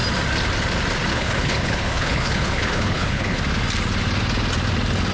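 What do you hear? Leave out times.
A motor vehicle's engine idling close by, a steady low rumble.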